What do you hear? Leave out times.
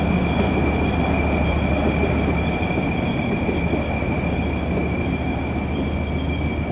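Diesel shunting locomotive, the MÁV M44 'Bobó' type, running as it rolls slowly away along the yard tracks.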